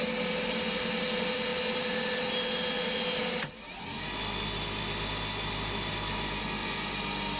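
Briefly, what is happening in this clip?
Hercus PC 200 CNC lathe running, its spindle turning brass bar stock with a steady motor whine.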